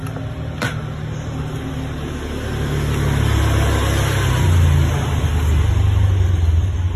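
Cables being handled and plugged into a conference-system hub, with one sharp click about a second in, over a low steady rumble that grows louder from about three seconds in.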